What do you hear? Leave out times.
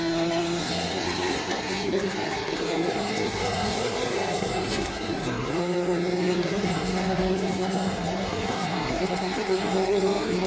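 The 1972 Winkelmann Formula Ford's four-cylinder Ford engine heard onboard at high revs, its pitch climbing steadily as the car pulls through the gears and dropping back at each gear change or lift.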